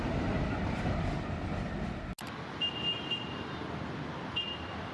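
Heavy rumble of an Indian electric locomotive and its train rolling past close by. About two seconds in, it cuts to a quieter scene of an approaching electric locomotive sounding two short, high horn toots.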